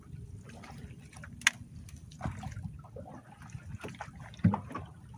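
Water lapping against a small boat's hull, with a sharp tap about one and a half seconds in and two dull knocks on the boat near the end.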